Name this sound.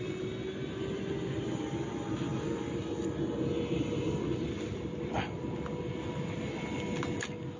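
engine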